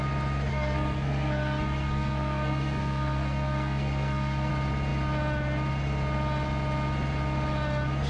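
An engine running steadily at constant speed, with a short hiss near the end.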